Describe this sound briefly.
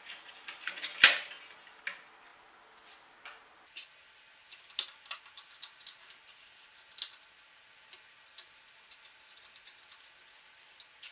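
Scattered clicks and light metallic knocks as a monitor's power supply board and sheet-metal chassis and shield are handled and fitted back together.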